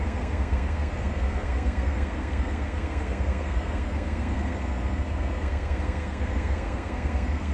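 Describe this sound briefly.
Pot of sinigang broth with greens at a steady boil on a gas burner: a continuous low rumble and bubbling with no change.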